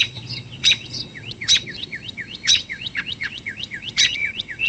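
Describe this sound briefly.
Songbirds calling: a steady run of sharp, high chirps, with fast trills at times.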